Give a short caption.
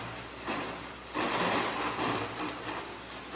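Plastic pipe crusher chopping 110 mm PPR pipe.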